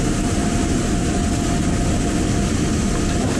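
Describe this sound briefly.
Muni N Judah light rail car running, a steady low rumble and hiss heard from inside the car.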